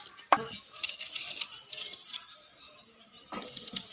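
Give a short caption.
Small knives peeling and cutting small red onions: short bursts of dry papery skin crackling and tearing, with a few sharp clicks.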